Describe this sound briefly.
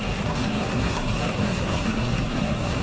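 Shaving brush swirled against slices of Arko shaving-soap stick and a little water in a small lathering bowl: a fine, continuous crackling swish as the soap is worked into a paste, over a constant low hum.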